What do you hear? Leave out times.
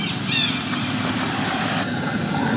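Steady low motor hum.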